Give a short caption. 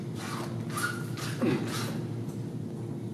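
Brief swishes and rustles from a taiji performer's loose uniform and straight sword (jian) cutting through the air.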